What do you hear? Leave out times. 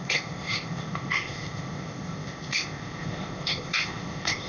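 Cutlery clinking against a plate as food is cut and picked up with a fork.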